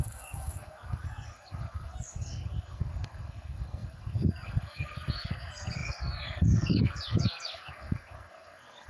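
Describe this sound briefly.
Wild birds chirping and calling over the steady babble of a mountain stream.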